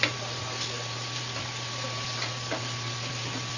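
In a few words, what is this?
knife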